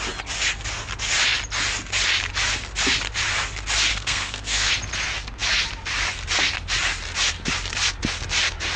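Wide whitewash brush swishing lime wash onto a plaster wall in quick repeated strokes, a few a second.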